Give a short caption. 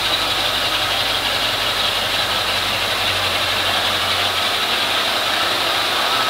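A machine running steadily: a low hum under an even hiss.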